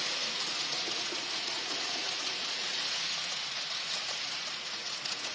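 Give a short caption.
TT 120 model Peak class diesel locomotive hauling coaches: a steady whir and rattle of the model's motor and wheels on the track.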